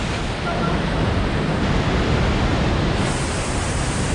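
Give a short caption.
Steady rushing noise of a waterfall's water pouring over rock, its tone shifting abruptly a few times.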